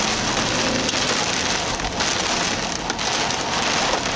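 Heavy rain driven against a moving car's windshield and roof, heard from inside the cabin as a dense, loud hiss with many sharp clicks of drops striking the glass. This is the rain of a tornadic storm's rear flank downdraft.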